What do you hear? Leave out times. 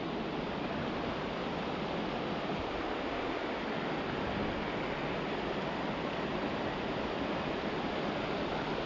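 Steady rushing of a rocky mountain stream's rapids and small cascades.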